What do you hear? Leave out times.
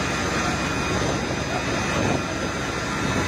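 Steady, even roar of a fully burning building under hose streams, with no break in it.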